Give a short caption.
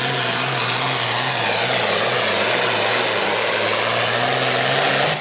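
Turbocharged diesel engine of a 9,500 lb hot farm pulling tractor running flat out under full load as it drags the weight-transfer sled, a loud, steady drone.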